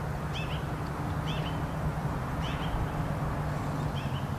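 Black-billed magpie squawking, short calls repeated about once a second over a low steady hum.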